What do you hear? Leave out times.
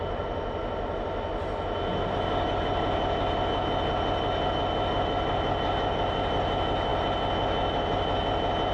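Class 66 diesel locomotive's two-stroke V12 engine idling with a steady drone and whine.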